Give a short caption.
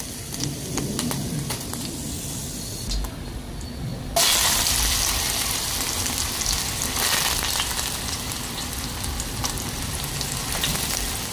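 Chopped onions and vegetables sizzling in hot oil in a pan.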